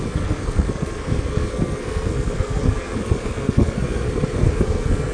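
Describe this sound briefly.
Steady wind buffeting on the microphone of a Honda Gold Wing 1800 motorcycle moving at road speed, with road noise from the motorcycle beneath it.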